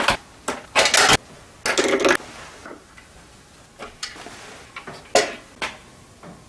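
Plastic parts of a pedestal fan being handled: a string of irregular clicks, knocks and short scrapes as the grille and motor cover are gripped and taken off. The loudest knocks come about a second in.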